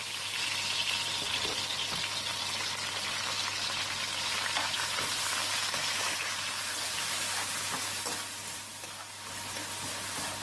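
Grated ginger and garlic sizzling steadily in hot ghee in a metal wok, with a spatula stirring and scraping against the pan in small clicks.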